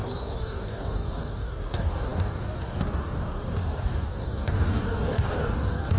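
Basketball dribbled on a hardwood gym floor, the bounces coming about every two-thirds of a second from about halfway through, with sneakers squeaking on the court.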